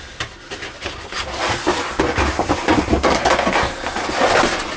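A cardboard gatefold vinyl record sleeve being handled and opened out, giving a run of rustles, scrapes and light taps.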